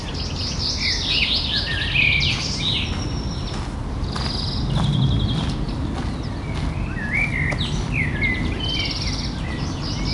Schloss Charlottenburg, Berlin, Germany - Birds at Schloss Charlottenburg
Birds at Schloss Charlottenburg. People pass by in conversation, footsteps on gravel.
recorded with Tascam DR 100 mkiii